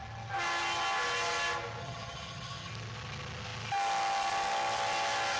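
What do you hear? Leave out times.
Leslie RS-3L three-chime horn on a Conrail EMD SD60I locomotive, sounded in a series of blasts.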